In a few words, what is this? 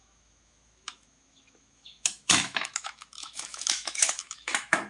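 soldering tools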